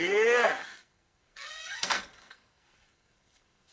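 A man's singing voice holds the last note of a line, its pitch swooping down and back up before it stops about a second in. A short voiced sound and a sharp click follow about two seconds in.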